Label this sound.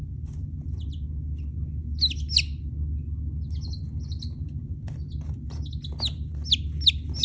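chick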